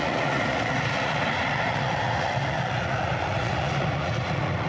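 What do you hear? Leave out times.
Embraer 175 jet airliner's twin turbofan engines spooling up to takeoff thrust.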